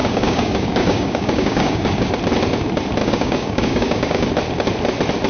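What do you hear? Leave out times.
Fireworks going off in a dense, unbroken run of rapid crackles and pops.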